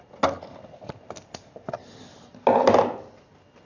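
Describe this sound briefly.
Rustling and light clicks of a disposable N95 respirator and its elastic straps being pulled over the head and pressed onto the face.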